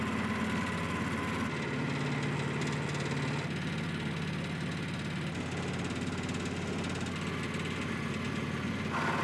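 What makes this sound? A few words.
boat engine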